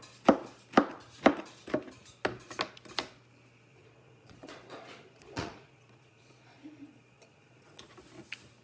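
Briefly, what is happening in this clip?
A knife chopping on a cutting board.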